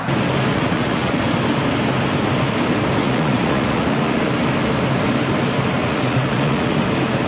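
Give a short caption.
New Holland TR86 combine running while harvesting corn.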